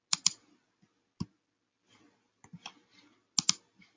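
Computer mouse clicks, sharp and short, mostly in close pairs: a pair near the start, a single click about a second later, a few faint clicks, and another pair near the end.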